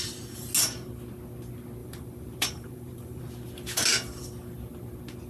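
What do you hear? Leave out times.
Scattered light clicks and knocks of a steel mesh desk organizer frame and its small parts being handled, about half a dozen in all.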